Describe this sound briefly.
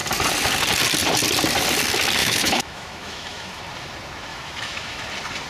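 Mountain bikes coming down a dirt trail and past close by, one after another, with tyres on the dirt and the bikes rattling.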